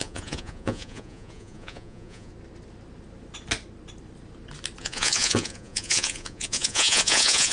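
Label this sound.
card pack wrapper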